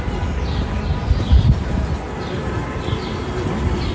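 A bird chirping over and over, short falling notes about twice a second, over a steady low outdoor rumble. Two dull low thumps come about one and a half seconds in.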